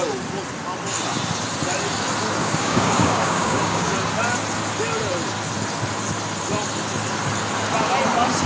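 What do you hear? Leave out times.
A man's voice talking indistinctly, over steady outdoor background noise that swells and fades a few times.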